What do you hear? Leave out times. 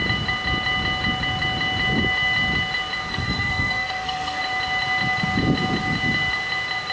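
Dutch level-crossing warning bells ringing steadily and without a break while the half-barriers come down and stay closed. Irregular swells of low rumble come and go underneath.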